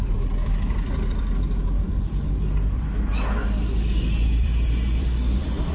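Road and engine noise of a car driving, heard from inside the cabin: a steady low rumble, with a rushing hiss rising about three seconds in as the car passes a flatbed truck.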